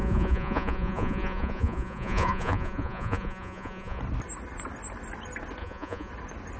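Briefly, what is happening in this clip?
Mountain bike riding along dirt singletrack: wind rumble on the action camera's microphone.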